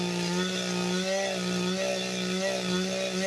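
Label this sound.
chainsaw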